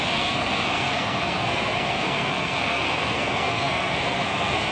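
Hino coach's engine running steadily as the bus pulls away at low speed, a constant drone with a faint steady whine in it.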